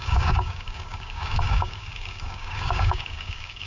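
Dog scooter rolling along a trail behind a pair of running dogs: a steady low rumble from the wheels, with short knocks and rattles in pairs a little more than once a second.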